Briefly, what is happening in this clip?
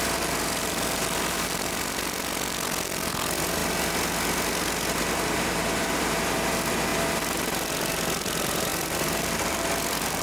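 Toro STX-38 stump grinder running steadily, its spinning toothed cutting wheel grinding into a small tree stump and throwing wood chips. A steady engine note with a faint, slightly wavering whine running through it.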